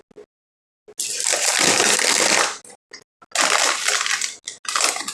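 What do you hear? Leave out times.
Doritos chip bag crinkling as it is picked up and a hand rummages inside for a chip, in several bursts.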